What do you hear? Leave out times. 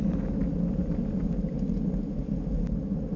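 Steady wind rush and road rumble buffeting the microphone of a camera riding along on a racing bicycle at speed, with a few faint ticks.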